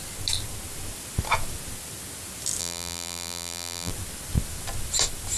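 Scattered sharp clicks and a few soft knocks at irregular intervals, with a quieter stretch in the middle: small objects being handled on a workbench.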